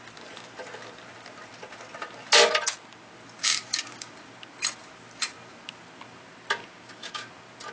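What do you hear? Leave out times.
Hand blind-rivet (pop rivet) gun squeezed stroke after stroke, setting rivets through a metal hinge leaf into an aluminium post: scattered metallic clicks with about four louder, sharp cracks as rivet stems snap off.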